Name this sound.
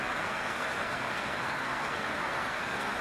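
background noise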